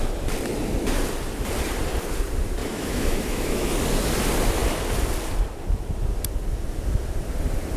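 Ocean surf breaking and washing in, with strong wind buffeting the microphone. The wash swells loudest around the middle and eases off about two-thirds of the way through.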